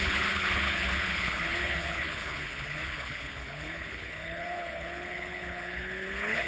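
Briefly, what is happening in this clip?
Snowmobile engine running under way, its pitch rising and falling with the throttle.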